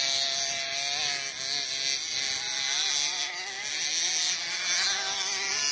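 KTM 65 two-stroke motocross bike's engine revving, its note rising and falling again and again as the throttle is worked along the track.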